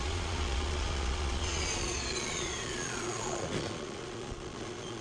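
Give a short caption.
Main spindle of a Mori Seiki NLX-2500SY CNC turning center running at 2500 RPM with a low rumble.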